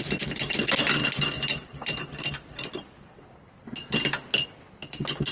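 Paintbrush being rinsed in a glass jar of water, its handle clinking and rattling against the glass in quick runs of taps, with a pause of about a second midway.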